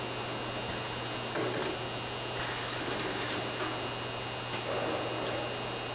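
Automated engine rack storage buffer running in a factory: a steady electrical hum with scattered clicks and clanks, the loudest a little over one and a half seconds in.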